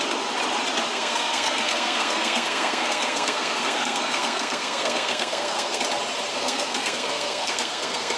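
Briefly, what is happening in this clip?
Ride-on miniature railway train rolling along its track: a steady clatter of small steel wheels on the rails, with many quick clicks over the rail joints.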